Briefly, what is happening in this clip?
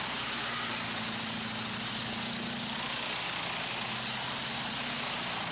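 Wood chippers at work: a tractor-towed chipper chipping logs.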